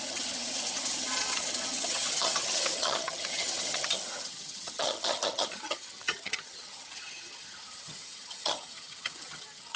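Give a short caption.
Leafy greens sizzling in a hot steel wok over a gas burner, with a metal wok ladle scraping and clanking against the wok as they are stirred.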